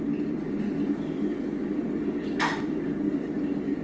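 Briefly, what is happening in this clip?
Steady low machine hum or rumble.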